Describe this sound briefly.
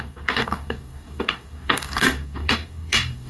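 Clear plastic blister packaging of a carded miniature toy furniture set clicking and crackling as fingers press and poke at it: a dozen or so sharp, irregular clicks.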